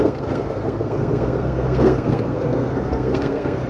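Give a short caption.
Small motorcycle engine running at low riding speed, with wind buffeting the microphone.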